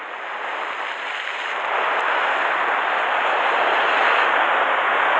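Sea surf washing against the rocks below, a steady hiss of breaking water that grows louder about two seconds in.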